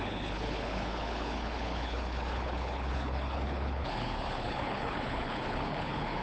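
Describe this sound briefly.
Heavy diesel trucks running past one after another, among them a cab-over Kenworth tipper truck and trailer and a MAN truck and trailer, their engine notes stepping up and down as they change gear. The sound shifts abruptly a few times from one truck to the next.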